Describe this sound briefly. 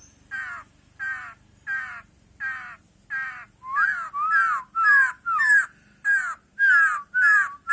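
Caged laughingthrush (poksay) singing loudly.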